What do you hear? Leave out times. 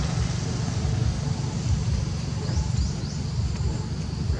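Outdoor background noise: a steady low rumble that wavers irregularly.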